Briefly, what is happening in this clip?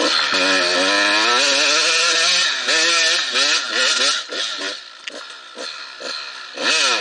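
KTM off-road motorcycle engine running at a low idle.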